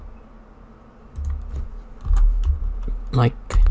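Computer keyboard keys being typed: a run of short clicks with dull knocks, starting about one and a half seconds in.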